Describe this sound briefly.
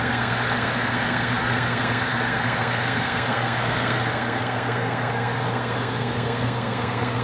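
Steady running of a small electric air blower: a constant low hum under an even hiss of moving air.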